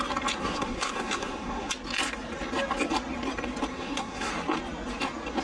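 Close-miked chewing of a dry, over-fried breaded chicken cutlet: irregular crunches and wet mouth clicks, with a sharper crunch about four and a half seconds in.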